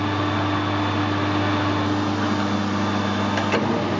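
Metal lathe running with its spindle in reverse, giving a steady motor and gearing hum; its tone shifts slightly near the end.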